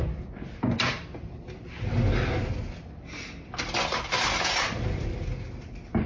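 A wooden spoon knocks a couple of times against the rim of a metal soup pot. Then come two stretches of breathy noise, someone blowing on and sipping a spoonful of hot soup to taste it, and one more knock near the end.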